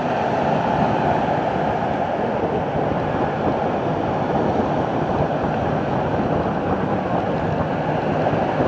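Atlantic waves breaking on black lava rocks and a concrete sea wall: a steady rush of surf and churning water, with no single crash standing out.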